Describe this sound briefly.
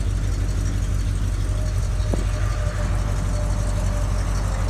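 1969 Cadillac DeVille's power convertible top running as it is raised and closed, its pump motor making a low, steady hum.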